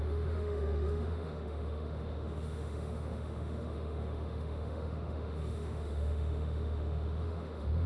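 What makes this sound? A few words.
skid steer loader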